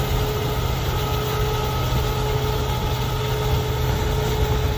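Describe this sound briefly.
Diesel freight train locomotive running steadily: a constant low engine rumble with a steady whine over it.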